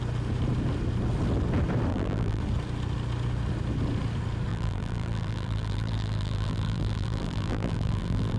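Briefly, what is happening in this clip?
Motorbike engine running steadily at low riding speed, heard from the bike itself as a low hum.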